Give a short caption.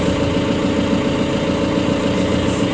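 Car engine idling steadily, heard from inside the cabin.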